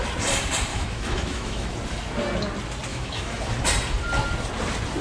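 Stiff-bristled hand brush scrubbing a wet boat fender, bristles scratching over it in strokes, with louder scrapes about half a second in and again near three and a half seconds in, over a steady low rumble.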